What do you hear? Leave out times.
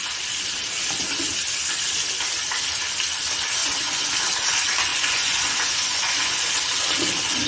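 Tandoori-marinated chicken sizzling in hot oil: a steady frying hiss.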